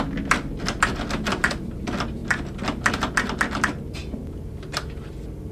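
A run of rapid, irregular clicks and knocks at a door, several in quick succession for about five seconds, over a steady low drone.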